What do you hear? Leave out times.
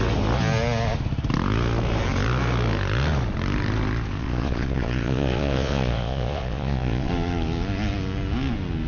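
Enduro dirt bikes revving up and down as they ride the race trail, engine pitch rising and falling with the throttle.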